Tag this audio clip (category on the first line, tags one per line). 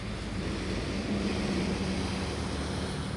Sound effects > Vehicles
engine
vehicle
bus